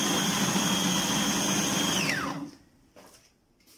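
Electric food processor running steadily as it minces chicken with onion and coriander leaves; a little over two seconds in it is switched off and the motor whine falls in pitch as it spins down to a stop. A few faint clicks follow.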